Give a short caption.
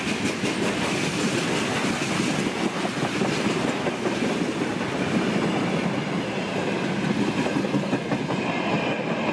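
Freight train of gondola wagons and container flat wagons rolling past close by, its wheels clattering steadily over the rail joints.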